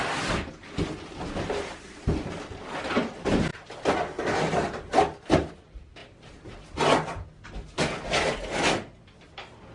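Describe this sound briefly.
Flat-pack cot bed parts being handled: wooden panels and a cardboard box knocking and scraping against each other, with stretches of rustling.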